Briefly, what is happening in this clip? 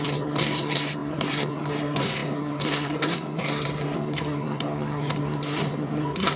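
Caterpillar 305E2 CR mini excavator's diesel engine idling steadily.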